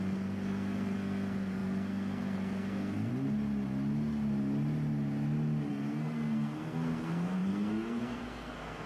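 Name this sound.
car engine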